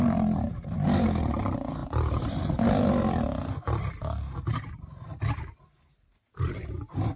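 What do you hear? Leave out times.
Lion and tiger roaring during a fight, near-continuous and loud.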